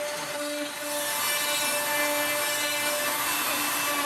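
CNC router spindle running with a steady whine while the bit mills end-grain ash. The cutting hiss gets louder about a second in and then holds.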